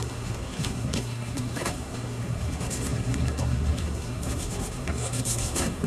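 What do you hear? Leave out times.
Fillet knife scraping and rubbing along a plastic cutting board as fish fillets are skinned, with scattered short clicks and taps, over a low steady hum.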